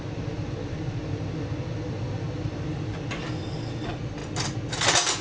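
Induction hob humming steadily as it heats a pan on a medium setting. Two brief rustling, scraping noises come near the end.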